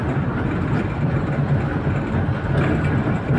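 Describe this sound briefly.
Inside a moving bus: the diesel engine running steadily under road noise, with frequent short rattles and knocks from the bodywork.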